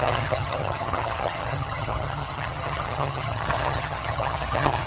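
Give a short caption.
Shallow stream flowing steadily, with occasional brief splashes from crowded fish thrashing at the surface.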